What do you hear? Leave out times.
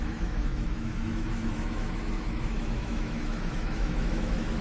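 Eerie ambient drone.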